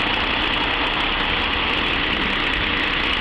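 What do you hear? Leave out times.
A MAN fire engine's diesel engine runs steadily at idle and keeps running as the appliance moves out of the bay onto the road.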